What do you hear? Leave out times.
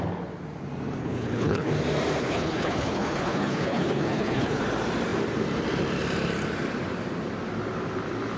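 Mercedes-Benz C63 AMG's 6.2-litre V8 running loud as the car drives by, its pitch climbing under acceleration and dropping back at shifts or lift-off several times.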